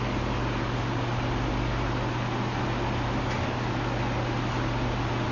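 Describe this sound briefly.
Steady loud rushing of a large fan running, with a constant low hum underneath.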